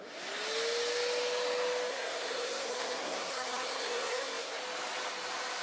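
Eureka Forbes canister vacuum cleaner switched on with a click of its foot button, its motor whining up to speed within about a second. It then runs steadily with a rushing of air.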